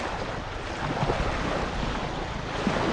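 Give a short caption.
Wind on the microphone over water lapping at a reservoir shore, heard as a steady noisy rush.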